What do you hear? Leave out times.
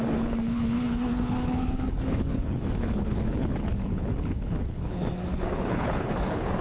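Fiat 850 Spyder's rear-mounted four-cylinder engine being driven hard through an autocross course, heard from the open cockpit with heavy wind on the microphone.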